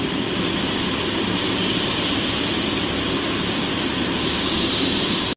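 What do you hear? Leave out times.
Whole boiled eggs frying in hot oil with pepper and turmeric in a shallow pan.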